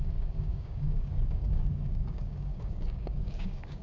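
Car moving slowly, a steady low rumble of engine and road heard from inside the cabin, with a few faint ticks of raindrops on the windshield toward the end.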